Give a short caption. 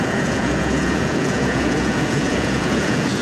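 Many hard enduro dirt bike engines revving together as a large pack of riders starts at once, their pitches rising and falling over one another in a dense, steady din.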